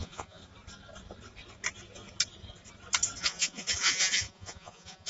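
Aluminium foil being peeled off a small clay pot and crumpled in the hands: a few light taps and clicks, then a crinkling burst from about three seconds in that lasts over a second.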